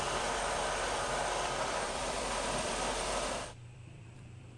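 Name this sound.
band saw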